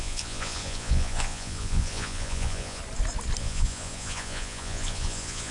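Wind gusting on the microphone, an uneven low rumble, over small waves lapping at a rocky lakeshore.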